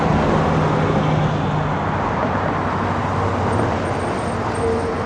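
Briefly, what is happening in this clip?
Airbus A350-941 on final approach, its Rolls-Royce Trent XWB engines making a steady rushing jet noise mixed with background traffic.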